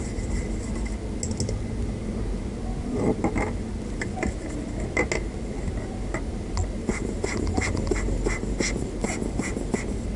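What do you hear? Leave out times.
Cotton swab scrubbing across the back of a graphics card's circuit board: a light, steady rubbing and scratching.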